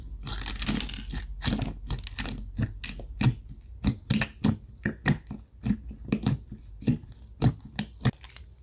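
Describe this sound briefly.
White slime with mixed-in charms being squeezed, folded and stretched by hand, making sticky crackling and popping in dense runs of clicks.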